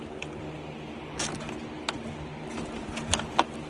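A carabiner and the metal hatch latch of a wire-mesh enclosure clicking and rattling as they are worked open; the latch is a little jammed. There are a few sharp clicks, the two loudest near the end, over the steady hum of electric fans running.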